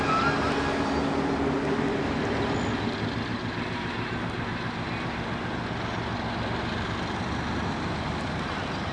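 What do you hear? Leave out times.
A 600-horsepower end-cab diesel switcher's engine runs under load as the locomotive moves slowly with a string of tank cars.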